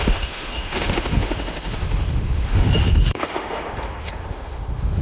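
Shotgun shots during a bird hunt: one sharp report about three and a half seconds in and two quick reports near the end, over rustling of brush and footsteps.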